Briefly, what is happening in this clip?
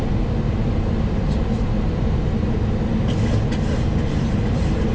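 Steady flight-deck noise inside a Boeing 737 cockpit during descent on approach: a constant low rumble of engines and airflow with no change in level.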